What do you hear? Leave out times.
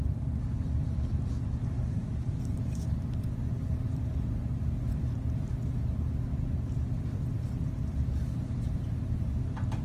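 Steady low machine hum, with a few faint short clicks of metal instruments.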